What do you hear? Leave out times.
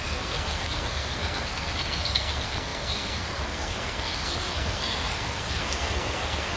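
Birds chirping in short, sharp calls over a steady background hiss.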